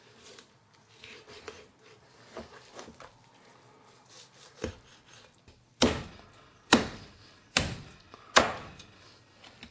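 Chinese cleaver chopping into a raw turkey on a cutting board: one lighter chop about four and a half seconds in, then four heavy chops a little under a second apart. Before them come quieter knocks and rustles as the carcass is handled.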